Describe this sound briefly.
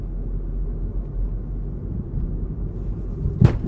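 Inside a 2023 Suzuki Swift with a 1.2-litre petrol engine being driven: steady engine and road rumble in the cabin.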